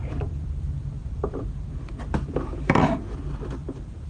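Light clicks and knocks of metal parts being handled as the pump head is pulled down off a pressure washer's pump, the loudest knock about three seconds in, over a low steady hum.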